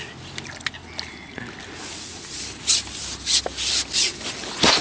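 Rubbing and rustling handling noises: a handful of short, sharp scrapes in the second half, the loudest near the end, typical of handling a freshly landed small carp and tackle.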